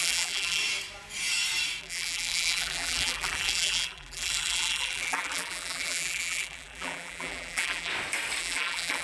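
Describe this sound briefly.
Manual chain hoist being hauled by its hand chain: the steel chain rattles and clatters through the hoist with a ratcheting click, in spells broken by short pauses.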